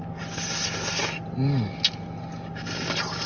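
Someone slurping a soft acai bowl off a spoon, twice, each slurp about a second long, with a short 'mm' between.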